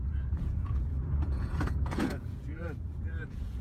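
Steady low rumble of an Acura's engine and tyres, heard from inside the cabin while it is driven at low speed, with short bits of voice over it.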